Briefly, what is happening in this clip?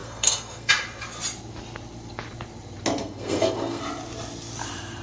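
Spoon clinking against dishes.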